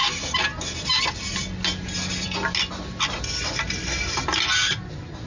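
A flat wooden stick scraping and knocking against a rusty sheet-steel fan housing, working loose rust and old dirt in quick, irregular strokes.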